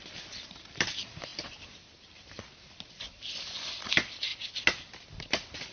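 A handful of sharp knocks and cracks with rustling between them, from cinnamon bark being cut and peeled off the trunk with a knife. The loudest comes about a second in, and three more come close together in the second half.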